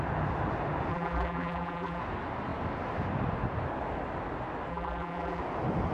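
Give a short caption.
Light twin-engine propeller aircraft on the runway, its piston engines giving a steady drone.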